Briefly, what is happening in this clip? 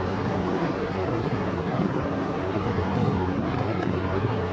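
Steady drone of a large Ro-Ro passenger ferry's machinery heard across the harbour as the ship pulls away from its berth, a constant hum with a few held tones. Wind rumbles on the microphone throughout.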